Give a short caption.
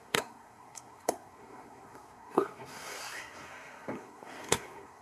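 Scattered sharp taps and slaps of hands meeting hands and body while signing in sign language, about eight over the stretch.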